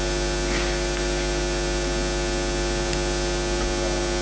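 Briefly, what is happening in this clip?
Steady electrical mains hum: a constant buzz made of many evenly spaced overtones, with nothing else over it.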